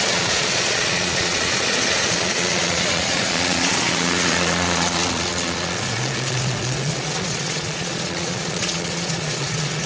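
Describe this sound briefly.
Steady rain with water gushing from a drain pipe onto the pavement.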